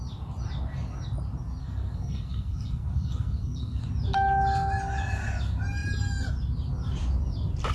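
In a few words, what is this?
chicken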